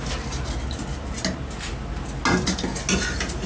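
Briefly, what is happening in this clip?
Steel ladle stirring fish curry in a metal pot.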